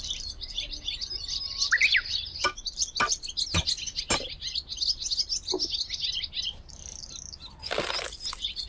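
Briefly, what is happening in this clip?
Small birds chirping busily and continuously in high twitters.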